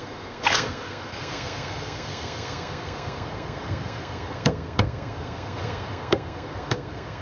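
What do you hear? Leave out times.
Assembly-plant background noise with about eight sharp clunks and clicks of parts being fitted.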